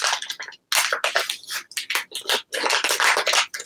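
Crinkly plastic wrapping around incense, rustling and crackling in quick irregular bursts as it is handled and pulled open.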